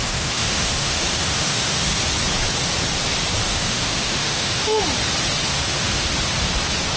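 Steady rush of water from a waterfall cascading over rock ledges.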